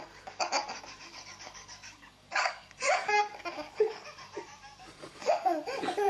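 A baby laughing: short bursts of high-pitched laughter with pauses between them, coming more often near the end.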